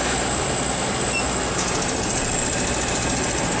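Steady fan and machine noise from running laser-engraving equipment: an even whooshing hum with a faint high whine.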